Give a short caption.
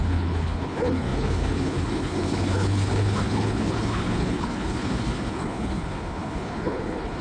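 Road traffic passing through a city intersection.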